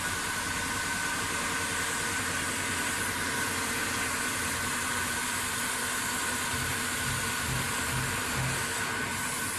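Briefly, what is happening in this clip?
Compressed-air paint spray gun hissing steadily as paint is sprayed onto concrete rock work, with a steady machine hum underneath.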